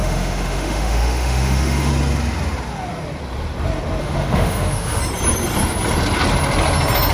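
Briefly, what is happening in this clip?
Side-loader garbage trucks at work: the diesel engine runs and revs as the hydraulic arm lifts and empties wheelie bins, with scattered knocks of the bins and arm and short hisses of air.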